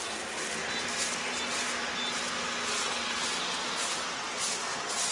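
An engine running steadily, with a constant hissing noise over it.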